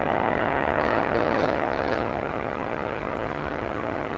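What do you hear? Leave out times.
Boeing 747-400's four Pratt & Whitney PW4056 turbofans on landing approach.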